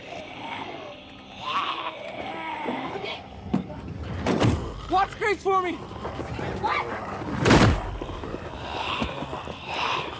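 Hurried, strained voices, with a short run of quick rising cries about four and a half seconds in and one loud sudden slam about seven and a half seconds in, from the door of an old truck.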